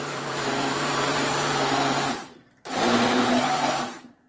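Countertop blender running, mixing a flour, egg, water and oil batter for a pie crust. It stops about two and a half seconds in, runs again for just over a second, then cuts off near the end.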